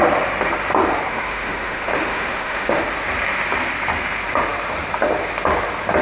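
Chicken, sliced bell peppers and onion sizzling steadily in a frying pan as they are stir-fried with a wooden spatula, the spatula knocking and scraping against the pan at irregular intervals.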